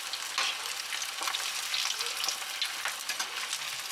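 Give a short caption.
Breadcrumb-coated rice-and-dal snack balls deep-frying in hot oil in a steel kadhai on a low flame: a steady sizzle full of fine crackling, with a few sharper pops now and then as a slotted spatula turns them.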